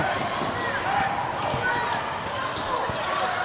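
A basketball being dribbled on a hardwood gym floor, bouncing repeatedly, under the chatter of players and spectators in a large hall. A shout ends just as it begins.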